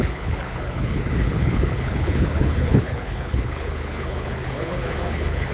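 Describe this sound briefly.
A vehicle engine running steadily at a low hum, with indistinct voices in the background.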